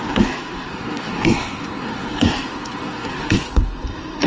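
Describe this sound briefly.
Firewood being chopped by hand.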